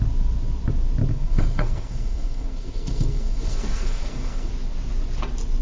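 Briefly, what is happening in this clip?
Steel carving knife cutting into a stone seal.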